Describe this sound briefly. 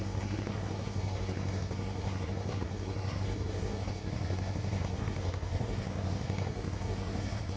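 Small engine of a 1/8-scale SOO Line F7A model locomotive running steadily while hauling a ride-on train.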